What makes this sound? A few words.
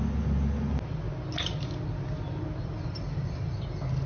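pouring water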